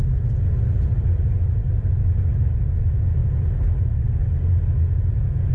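Chevrolet S-10 pickup heard from inside the cab while driving: a steady low rumble of engine and road noise.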